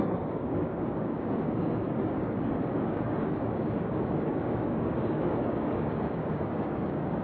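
Steady rushing noise of wind buffeting the phone's microphone, unbroken and without any bang.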